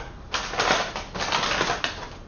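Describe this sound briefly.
Packaging rustled and handled while items are unpacked from a cardboard box.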